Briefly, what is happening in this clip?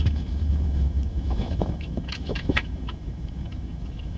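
Light clicks and rattles of an Elegoo Neptune 4 tool head's plastic housing and small parts being handled as it is taken apart.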